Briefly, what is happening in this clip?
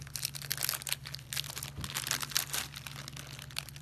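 Foil-lined biscuit wrapper crinkling in quick, irregular rustles as hands pull it open and shift the cookies inside.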